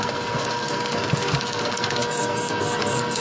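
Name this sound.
stir stick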